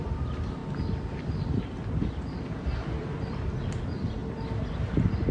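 Outdoor garden ambience: small birds chirping repeatedly over a low steady background rumble with a faint steady hum, and a few soft thumps near the end.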